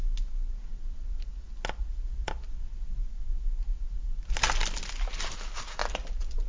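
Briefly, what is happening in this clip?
A hardcover picture book being handled.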